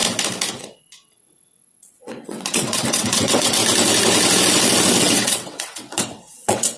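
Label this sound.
sewing machine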